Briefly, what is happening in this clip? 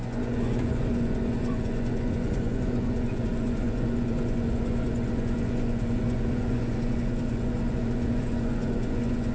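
John Deere combine running steadily while harvesting soybeans, heard from inside the cab as a constant drone with a strong steady hum.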